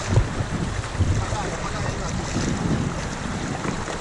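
Moving river water rushing around an open canoe as it runs through a choppy current, with wind buffeting the microphone; a steady noise throughout.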